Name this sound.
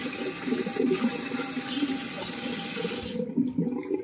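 water tap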